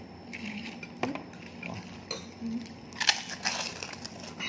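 Metal fork and spoon clinking and scraping on a plate while someone eats and chews, with a few sharp clinks, the loudest about three seconds in.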